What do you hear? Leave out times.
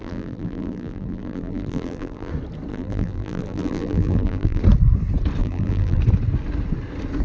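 Wind buffeting the microphone while a 2017 Ragley Blue Pig steel hardtail mountain bike is ridden over a dirt trail. The tyres rumble over the ground and the bike clatters over bumps and roots.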